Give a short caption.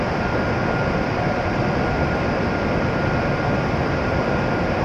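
A W7-series Shinkansen train standing at the platform, its onboard equipment running with a steady hum under the noise of the enclosed station.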